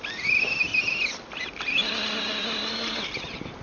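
Electric motor and geartrain of an Axial radio-controlled crawler whining in two bursts of throttle, the pitch rising as each burst begins.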